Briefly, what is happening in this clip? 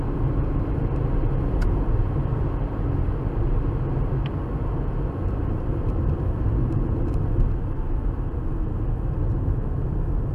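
Steady road noise of a moving car heard from inside the cabin: a low engine and tyre rumble, with a few faint ticks.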